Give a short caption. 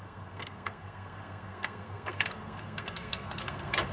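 Scattered light metallic clicks and taps of drum brake hardware (springs, adjuster, shoes) being handled, over a steady low hum.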